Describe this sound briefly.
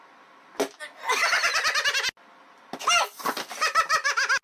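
High-pitched shrill vocal cries in four loud bursts.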